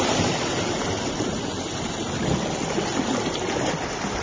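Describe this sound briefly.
Small sea waves washing in over shore rocks, a steady rushing of foamy surf.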